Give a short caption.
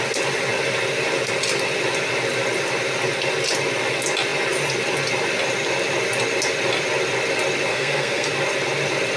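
Cashews and whole spices frying in hot ghee in a steel kadai.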